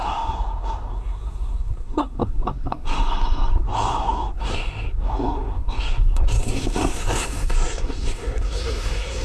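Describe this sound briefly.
A woman eating spoonfuls of porridge, with gasping, breathy exhales through an open mouth and short murmurs of pleasure between mouthfuls.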